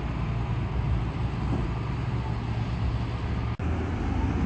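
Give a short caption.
Heavy diesel engine of a loaded Hyundai Trago dump truck running as it drives over sand, a steady low rumble.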